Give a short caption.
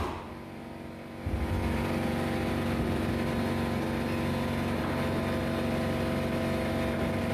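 Air compressor running, a steady motor hum with several tones.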